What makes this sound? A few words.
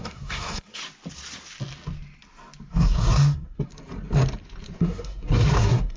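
hand plane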